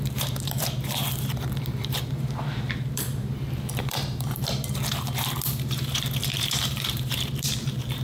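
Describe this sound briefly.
Sticky glue slime being mixed in a glass bowl, stirred with a silicone spatula and worked by hand, making irregular wet clicks, crackles and squelches. A steady low hum runs underneath.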